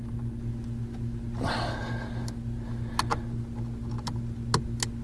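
Plastic wiring connector and harness being handled and pushed into a throttle-controller module: a soft rustle about one and a half seconds in, then a few sharp plastic clicks in the second half, over a steady low hum.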